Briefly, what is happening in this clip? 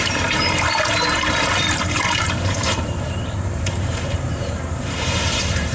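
Water trickling and splashing, with a few louder splashy stretches and some clicks and knocks, as things are handled in water.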